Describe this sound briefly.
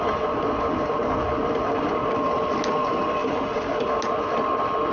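Motor-driven soap stamping press with a flywheel, running with a steady hum, with a few sharp clacks as the die strikes the soap.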